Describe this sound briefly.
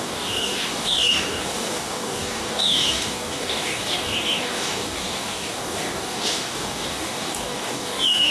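Masked laughingthrushes calling.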